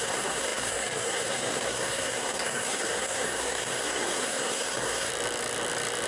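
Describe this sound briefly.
HVAC vacuum pump running steadily, blanked off with only a micron gauge on it and pulled down below 100 microns.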